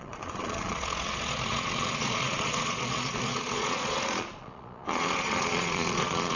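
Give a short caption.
Power drill driving screws into a wooden greenhouse frame post.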